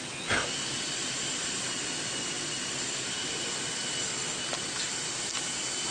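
Steady rushing noise with a faint high whine from running workshop machinery, with a brief knock about half a second in.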